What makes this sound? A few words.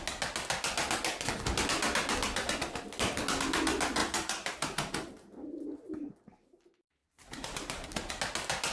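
pigeon wings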